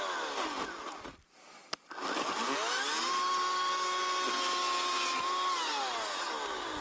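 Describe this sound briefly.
Ryobi cordless electric chainsaw cutting into a dead tree trunk.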